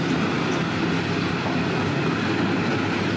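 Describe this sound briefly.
Long string of coal hopper wagons rolling past close by: a steady rumble and clatter of the wagons' wheels on the track.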